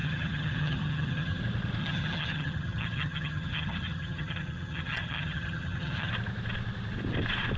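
ATV engine running steadily at low speed through mud, with a few sharp clicks and knocks from the machine bouncing in the ruts.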